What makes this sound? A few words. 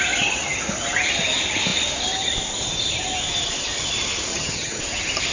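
insects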